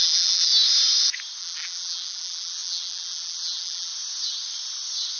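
Steady high-pitched insect chorus, pulsing a little more than once a second. It drops suddenly to a quieter level about a second in.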